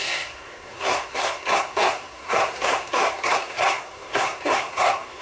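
Coconut flesh being scraped against the toothed metal blade of a traditional hand coconut grater, in repeated strokes about three or four times a second, shredding the meat into flakes.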